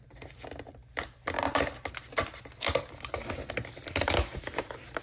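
Perforated cardboard door of an advent calendar being pushed in and torn open by fingers: a run of sharp cardboard cracks and scrapes, the loudest about four and a half seconds in.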